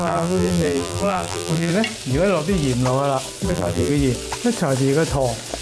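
Diced taro sizzling as it fries in a hot wok, while a wooden spatula stirs and scrapes it around the pan in repeated strokes.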